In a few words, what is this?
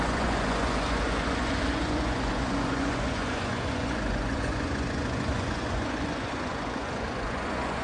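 vehicle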